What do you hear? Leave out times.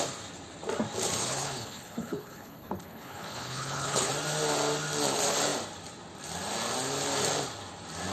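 Gardena grass trimmer running steadily while cutting grass.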